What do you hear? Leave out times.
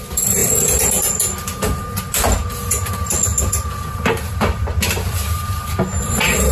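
Interior end doors of a Rhaetian Railway passenger coach being opened by hand and passed through: scattered handle clicks and clatter.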